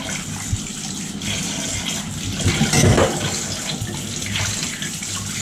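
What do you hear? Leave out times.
Kitchen tap running steadily into a stainless steel sink as dishes are rinsed clear of soap suds under the stream.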